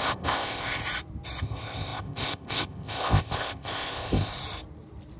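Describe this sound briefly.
Aerosol can of CRC throttle body cleaner spraying through its red extension straw into a throttle body, dissolving varnish and gunk from the bore and throttle plate. It comes as a string of short hisses.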